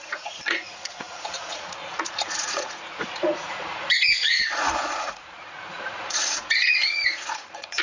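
Cloth rustling and light clicks as fabric pieces are handled and positioned at an industrial sewing machine, with two louder spells about three and a half and six and a half seconds in.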